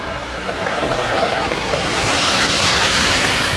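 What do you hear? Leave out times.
A car driving past on a slushy, snow-covered road.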